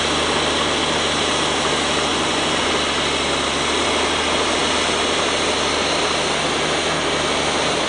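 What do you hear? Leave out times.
Heavy diesel earthmoving machine's engine running at a steady, low note, with a dense mechanical clatter over it.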